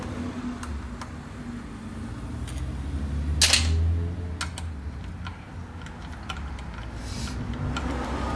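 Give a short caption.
Scattered small metallic clicks and clatter of a hand tool working the 10 mm bolts on the coil-on-plug ignition coils of a car engine.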